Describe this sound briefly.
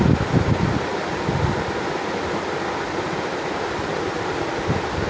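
Steady background hiss of room noise.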